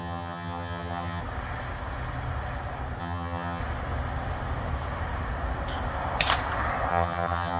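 A single sharp shot from a .22 Brocock Atomic XR PCP air rifle about six seconds in, with a faint click just before it. A steady low background rumble runs underneath.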